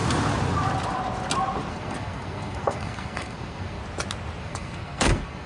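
A Jeep door shut with a single heavy slam about four and a half seconds in, after a few small clicks as it is opened and someone climbs out.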